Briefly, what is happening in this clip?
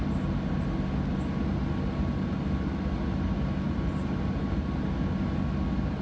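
Steady cabin drone inside a Boeing 737-900: an even low hum with a faint steady high tone above it.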